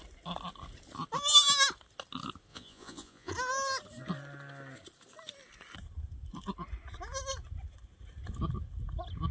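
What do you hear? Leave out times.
Newborn goat kid bleating.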